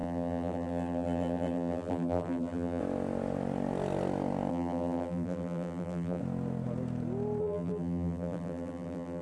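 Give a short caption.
Motorcycle engine running under way in traffic, its note rising and falling several times as the rider speeds up and eases off.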